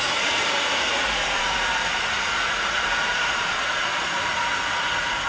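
Nissan 2.4-liter four-cylinder engine running steadily just after starting, fed on pressurized fuel-injector cleaner instead of gasoline; the engine has a misfire on cylinder 4.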